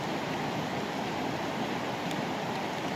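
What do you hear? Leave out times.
Shallow rocky stream rushing over stones: a steady, even water noise that holds without change.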